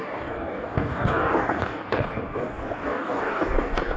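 Aerial firework shells bursting: several sharp bangs at irregular intervals, two of them close together near the end, with a hiss lingering between them.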